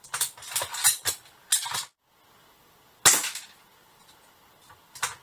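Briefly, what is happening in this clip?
Stock Tokyo Marui L96 AWS, a spring-powered bolt-action airsoft rifle, firing BBs over a chronograph.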